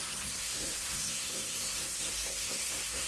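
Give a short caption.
Airbrush spraying paint.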